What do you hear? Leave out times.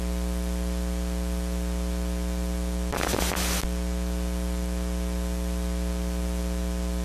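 A person's breathing close to the microphone.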